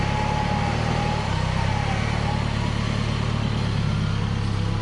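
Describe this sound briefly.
Isuzu D-Max four-wheel drive's diesel engine running under load.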